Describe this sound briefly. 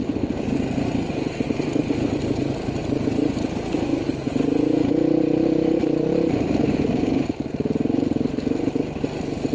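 Dirt bike engine running under changing throttle while riding a rocky trail, heard from the rider's helmet.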